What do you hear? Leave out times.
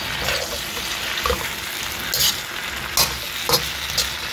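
Vegetables sizzling in a hot wok while a slotted metal spatula stirs them, scraping and clinking against the pan.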